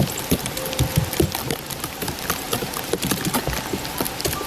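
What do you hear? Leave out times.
Irregular soft taps and knocks close to the microphone over a faint hiss, as of wet falling snow and drips pattering on something near the camera.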